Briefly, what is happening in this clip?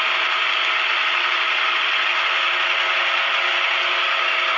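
Steady whirring machine-like noise with a few faint held tones, even and unchanging throughout.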